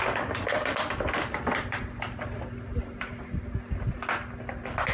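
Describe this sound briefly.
Clear plastic packaging crinkling and crackling in irregular clusters as it is handled and pulled apart.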